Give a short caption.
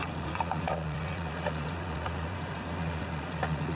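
Sharp clicks and taps of the plastic distributor cap and rotor being fitted back onto a tractor's ignition distributor and pressed into place.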